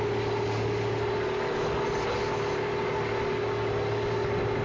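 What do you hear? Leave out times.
John Deere 540E cable skidder's diesel engine running steadily, heard from inside the cab.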